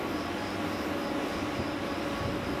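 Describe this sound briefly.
Electric locomotive drawing a train of double-deck coaches at low speed: a steady whine from its traction equipment and blowers, several held tones over the rumble of the train.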